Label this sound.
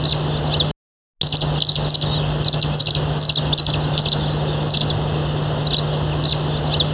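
bird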